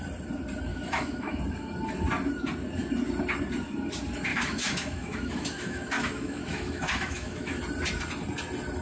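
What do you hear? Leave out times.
Aquarium air-stone bubble wall running: a steady low hum and bubbling noise with irregular sharp pops and clicks scattered through it.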